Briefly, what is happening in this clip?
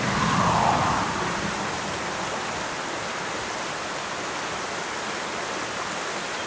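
Steady rush of flowing stream water.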